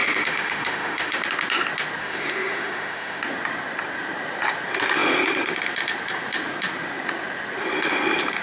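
Hot glue gun's trigger feed clicking faintly as it is squeezed to push out glue, in three runs of quick ticks: near the start, in the middle and near the end.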